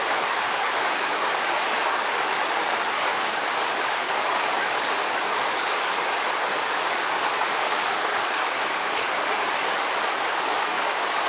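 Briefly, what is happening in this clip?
Waterfall: water falling and splashing in a steady, unbroken rush with no change in level.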